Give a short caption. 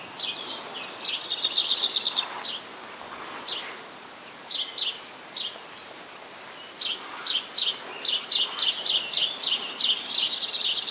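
Small songbirds chirping in short high notes.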